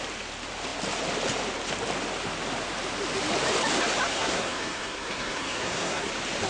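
Ocean surf breaking on a beach: a wash of wave noise that swells to its loudest about three and a half seconds in, then eases back.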